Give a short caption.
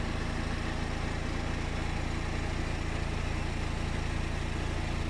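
The 2021 Toyota GR Supra's 2.0-litre turbocharged four-cylinder idling steadily, a low even hum.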